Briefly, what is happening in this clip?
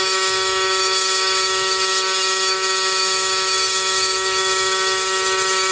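AC TIG welding arc on thin aluminum, from an Everlast 210EXT inverter set to a triangular waveform, buzzing steadily at one pitch throughout.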